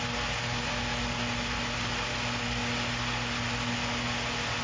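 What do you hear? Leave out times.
Steady electric hum with an even airy hiss, the constant drone of a running fan-type motor in the shop; no separate clicks or knocks from the hand work are heard.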